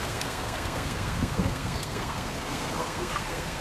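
Steady outdoor waterfront city ambience: a low rumble and even wash of noise with distant voices of passers-by murmuring, and a couple of soft knocks about one and a half seconds in.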